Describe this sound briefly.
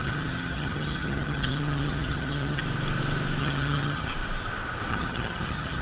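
Motorcycle-with-sidecar tricycle's small engine running steadily as it comes up and passes close by.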